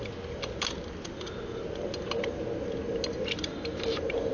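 Small metallic clicks and taps of a hex key working a bolt on a motorcycle air-cleaner bracket, with one sharper click about a second in, over a steady background hum.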